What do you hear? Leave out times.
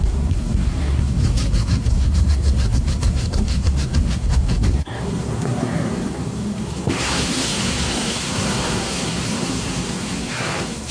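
Long fingernails tapping and scratching on crystal-geode bath bombs close to the microphone: a rapid run of sharp clicks.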